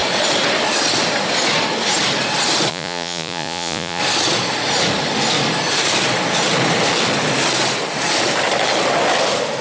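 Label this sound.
freight train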